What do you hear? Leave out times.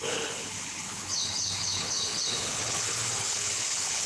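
Bottle gourd (lauki) curry sizzling softly in an open pan.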